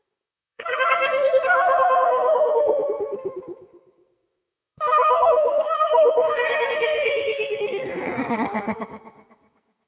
Comic Ghost Voice
Believe it or not, only an echo filter was used... Don't know why my body makes such noises ehe.
boo, rpg, voice, comic, sweet, ghost